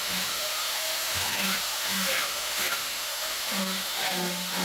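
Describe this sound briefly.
Handheld electric sander running on wooden boards: a steady motor whine whose pitch wavers as the tool is pushed along.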